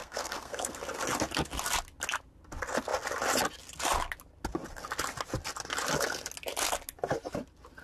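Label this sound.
card pack wrapper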